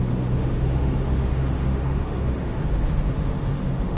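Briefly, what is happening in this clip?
Inside the cab of a 2018 Ford Ranger with the 2.2-litre four-cylinder turbodiesel on a road test, engine and road noise make a steady low rumble.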